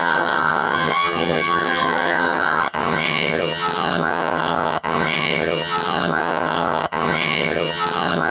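A crowd of men chanting a devotional slogan together, with overlapping voices. The phrase repeats about every two seconds, with a brief break between repeats.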